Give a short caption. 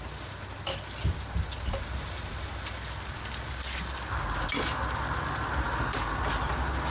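Meat sizzling on a charcoal grill, with light clicks of metal tongs and utensils.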